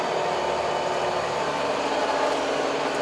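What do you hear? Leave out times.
Farm tractor's diesel engine running steadily, heard from inside the cab as it drives across a tilled field.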